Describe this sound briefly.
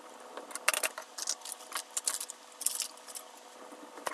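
Papers and small desk items being picked up and cleared off a desk: paper rustling and light clicks and knocks, with a few sharper knocks as things are set down or gathered.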